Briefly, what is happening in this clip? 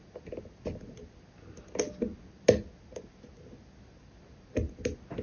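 Lock picking in an old UAP euro cylinder.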